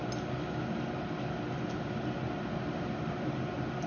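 Steady mechanical hum of a running kitchen appliance or fan, with a few faint spoon clicks.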